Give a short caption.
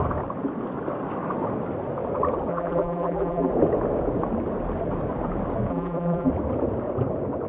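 Underwater ambience of a shallow coral reef: a continuous gurgling wash of moving water with a low rumble that comes and goes.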